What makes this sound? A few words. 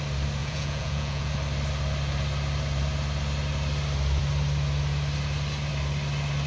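diesel engine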